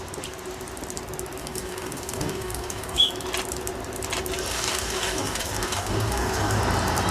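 Diesel engine of an HŽ 7121 series multiple unit running at a station with a steady hum, growing louder and deeper in the last couple of seconds. A short high chirp cuts in about halfway through.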